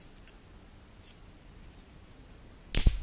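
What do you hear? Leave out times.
Beltrame switchblade stiletto.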